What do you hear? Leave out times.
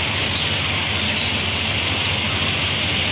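Forest ambience: a steady hiss with a low hum beneath it, dotted with many short, high, falling chirps.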